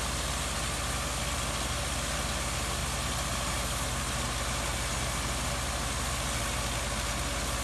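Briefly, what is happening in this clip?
Belarus 510 tractor's four-cylinder diesel running steadily under load, driving a PTO-powered wheat straw chopper and blower.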